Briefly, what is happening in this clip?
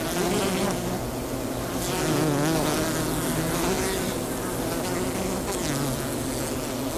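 Honeybees buzzing in a steady hum at their hive.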